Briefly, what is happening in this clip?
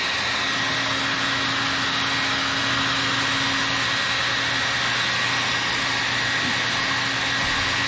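A handheld hair dryer blowing continuously: a steady rush of air with a constant motor hum.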